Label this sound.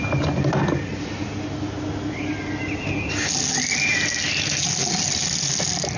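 faucet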